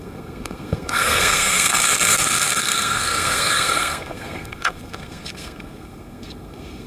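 A fishing reel's spool spinning free as line pays out during a cast: a hissing whir starts about a second in, lasts about three seconds and fades as the spool slows. A single sharp click follows about a second later.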